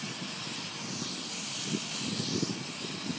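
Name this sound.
train air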